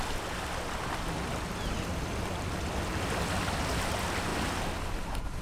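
Steady rushing of water washing against a rocky shoreline, mixed with wind on the microphone.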